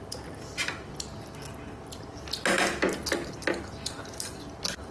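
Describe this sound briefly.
Metal cutlery clinking and scraping against ceramic plates during a meal, in scattered light clicks.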